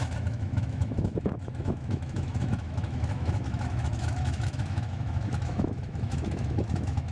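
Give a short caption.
Engine of a Top Sportsman 1968 Camaro drag car running at a steady, loud idle as the car creeps up toward the starting line, with a few short sharper spikes in the sound.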